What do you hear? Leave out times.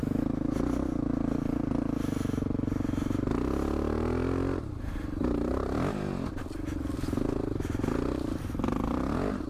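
Motorcycle engine running under load, its pitch wavering with the throttle.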